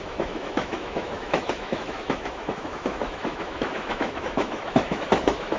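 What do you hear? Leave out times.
Suburban electric commuter train (elektrichka) running along the track, heard from inside the carriage.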